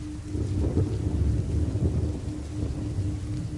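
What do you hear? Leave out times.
Steady rain with rolling thunder.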